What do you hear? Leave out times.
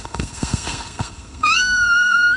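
Young kitten mewing.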